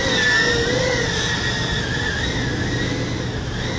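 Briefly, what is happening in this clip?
Micro FPV drone's motors and propellers whining, the pitch wavering up and down with the throttle, with a handful of brief louder surges. Picked up by the drone's own onboard microphone over a constant hiss.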